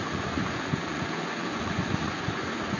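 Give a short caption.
Steady low background hum and hiss of the recording's room tone, with a few faint, soft low thumps scattered through it.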